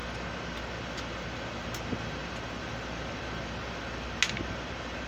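Steady hum of air-conditioning machinery running, with a few light clicks and one sharper click about four and a half seconds in.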